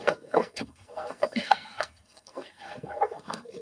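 Fabric rustling and irregular soft knocks as a quilt top and loose batting are pushed and shifted around a sewing machine close to the microphone.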